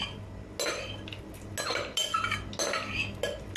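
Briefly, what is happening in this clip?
Metal spoon clinking and scraping against a glass bowl as marinated beef is scraped out into a wok.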